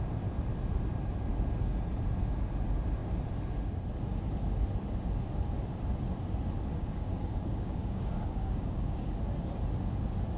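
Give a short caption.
Steady jet engine and airflow noise inside the cabin of an Airbus A320 in flight, heard from a window seat beside the wing-mounted engine, with a faint steady hum under it.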